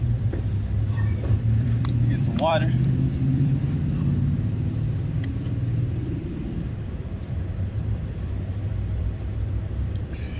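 A steady low rumble of outdoor background noise, with one short warbling call about three seconds in.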